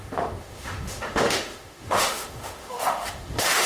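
Trainers scuffing and striking concrete: a few sharp footfalls on a run-up, then a louder impact near the end as a freerunner lands on paving after a drop from a walkway.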